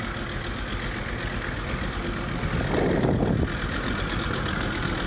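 Small boat's outboard motor running steadily, with a brief louder low rush about two and a half seconds in.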